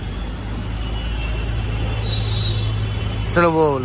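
Steady low engine hum of street traffic. Near the end a person's voice breaks in with one short, loud call that falls in pitch.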